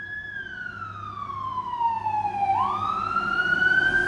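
Fire engine siren sounding a slow wail: the tone falls steadily for nearly three seconds, then turns and rises again, growing louder toward the end.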